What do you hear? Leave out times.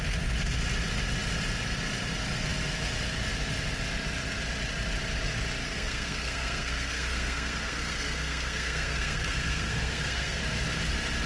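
Citroën Dyane 6's small air-cooled flat-twin engine running under way, heard from inside the cabin along with road noise.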